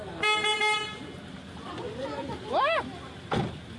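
A car horn beeps three times in quick succession about half a second in. A voice calls out near the end, followed by a sharp knock.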